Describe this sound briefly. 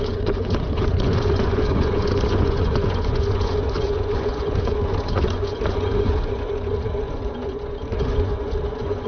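Mountain bike rolling fast downhill: wind buffeting the microphone, tyre noise with a steady hum, and many small rattles and clicks from the bike.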